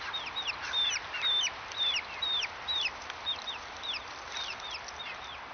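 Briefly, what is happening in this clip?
Baby chicks peeping.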